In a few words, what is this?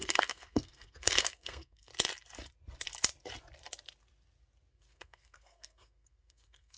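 slime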